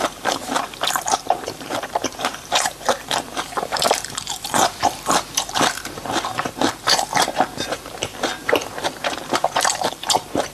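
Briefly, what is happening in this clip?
Close-miked eating sounds: a person biting and chewing a glazed, sausage-like piece of braised meat.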